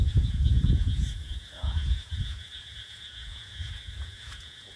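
Night chorus of calling frogs and insects, a steady high trill. Low thumps and rumble, likely footsteps and handling, are heard in the first couple of seconds and then fade.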